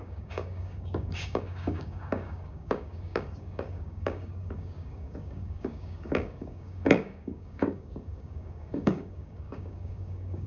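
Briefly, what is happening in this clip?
Plastic squeegee working wet paint protection film onto a car headlight: irregular scrapes and clicks.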